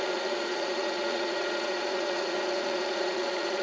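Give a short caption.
Metal lathe turning a metal bushing blank, the spindle and gearing running with a steady whine as the tool takes a cut along the outside.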